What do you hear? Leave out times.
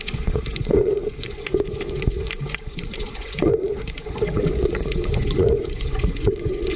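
Muffled rushing and bubbling of sea water heard through an underwater camera, dense and low.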